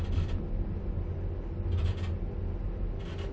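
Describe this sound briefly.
Inside a Z2ABCMg-FPS passenger coach: a steady low rumble of the train rolling along, broken by scattered sharp clacks of the wheels over rail joints and points as it pulls into the station.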